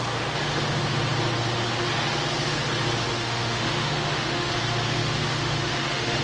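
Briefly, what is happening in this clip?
Norfolk Southern diesel-electric helper locomotives pushing on the rear of a loaded freight train, their engines working hard uphill.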